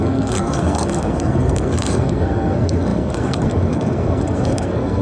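Steady background hubbub of a public hall, with faint distant voices and scattered light clicks and clinks.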